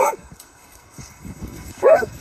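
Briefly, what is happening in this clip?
A dog barking in play while dogs chase each other.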